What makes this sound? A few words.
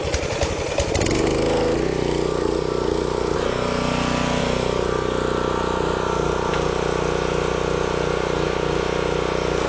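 pressure washer engine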